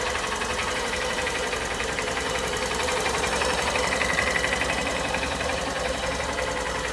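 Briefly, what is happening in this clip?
Honda CB125F's air-cooled 125 cc single-cylinder four-stroke engine idling steadily.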